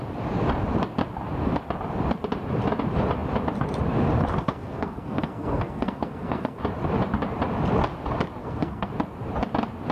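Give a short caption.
Aerial firework shells bursting in a dense, continuous barrage of bangs with no pauses.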